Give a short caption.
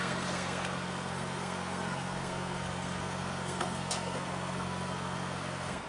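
Scoop feeding machine running, its vibratory bowl feeders giving a steady low hum over a hiss.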